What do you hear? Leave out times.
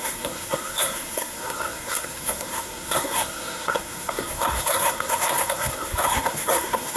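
Flat steel end of a 25 cm Mokuba claw bar pushed along old painted wood, scraping off paint in many short, irregular strokes. The paint comes off only with difficulty.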